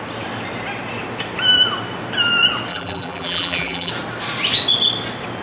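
Short, high-pitched, clear animal calls, about five in quick succession over some three seconds, some ending in a quick fall or rise in pitch.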